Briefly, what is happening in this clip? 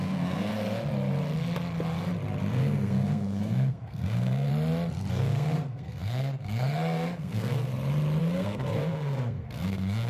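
Several demolition derby compact cars' engines revving hard and falling back over and over, overlapping, as the cars ram and push each other in the arena.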